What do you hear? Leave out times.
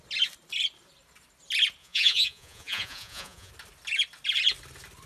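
A flock of budgerigars chirping and chattering in many short high calls.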